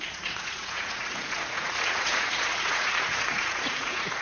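Audience applauding, starting suddenly and swelling over the first couple of seconds, then holding steady.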